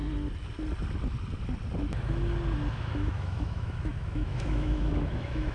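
Steady low rumble of a moving vehicle, engine and ride noise, heard while riding along.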